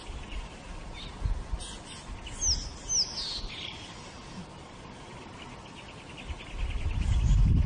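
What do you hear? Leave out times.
Birds calling.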